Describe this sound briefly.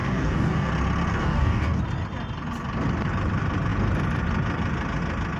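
A vehicle engine running steadily under road and traffic noise, heard from a vehicle moving along a city street.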